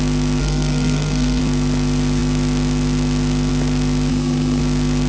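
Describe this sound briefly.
Steady electrical hum with a faint hiss, unchanging throughout.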